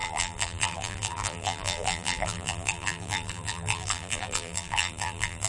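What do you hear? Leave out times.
Eggs being whisked with chopsticks in a ceramic bowl.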